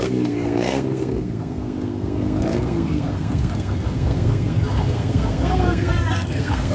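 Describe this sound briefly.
Many motorcycle engines running and revving at low speed in a slow convoy, with a crowd's voices shouting over them.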